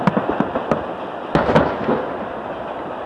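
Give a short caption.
Aerial firework shells bursting: sharp bangs at irregular intervals, a few much louder than the rest, over a steady background of crackle and rumble.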